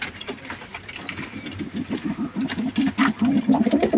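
Domestic tumbler pigeons cooing, a rapid low pulsing that starts faint and grows louder over the last couple of seconds, with scattered light clicks and scuffles.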